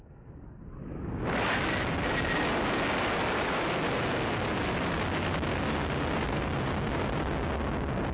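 Experimental O-class solid rocket motor of a 10-inch, 225-pound high-power rocket igniting and lifting off: the noise builds over about a second and a half into a very loud, steady roar.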